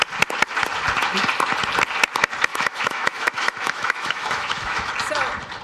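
A roomful of people applauding, many rapid hand claps that die away near the end.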